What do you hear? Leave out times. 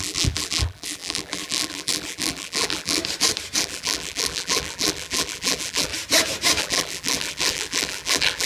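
A hand-held blade sawing back and forth through a clamped Rawlings Major League baseball, cutting the wound yarn beneath the leather cover.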